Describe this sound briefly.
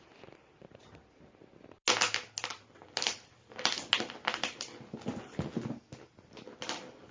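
A dog mouthing and shaking a crinkly toy.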